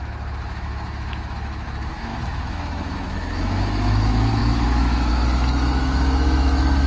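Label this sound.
crane engine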